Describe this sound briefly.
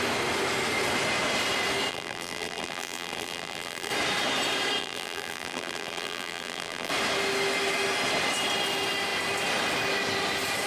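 Union Pacific double-stack intermodal freight train passing at speed: a steady, loud rumble and rattle of well-car wheels on the rail, with wheel clicks and a thin, steady squeal running through it.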